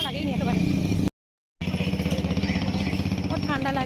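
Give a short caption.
A motor vehicle engine running steadily close by, a low rumble under women's chatter.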